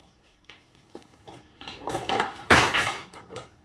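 Plastic top cover of an induction cooktop being handled, lifted off and set down on a workbench: a few light clicks, then a louder scraping clatter about two seconds in that lasts about a second.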